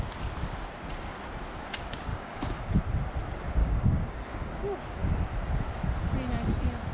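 Wind buffeting the camera microphone in uneven gusts, strongest around three and a half to four and a half seconds in.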